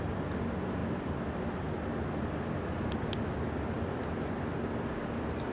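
A 2007 Ford Mustang GT's 4.6-litre V8 idling steadily, its exhaust running through long-tube headers, an off-road X-pipe, mid-mounted Pypes M80 mufflers and MBRP muffler deletes.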